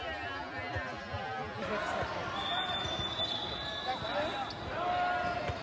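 Large gym with people talking over one another and basketballs bouncing on a hardwood court, a few dull bounces spread through. A brief high steady tone sounds about two and a half seconds in.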